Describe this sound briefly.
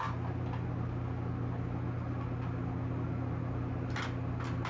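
A steady low hum with a few light clicks and taps.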